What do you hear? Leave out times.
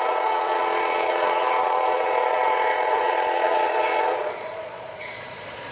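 Amtrak GE P42DC locomotive's air horn sounding a chord in four blasts, long, long, short, long: the grade-crossing signal. After the last blast the passenger cars rush past with wheels clattering over the rail joints.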